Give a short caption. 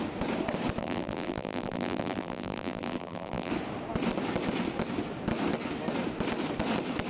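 Fireworks display.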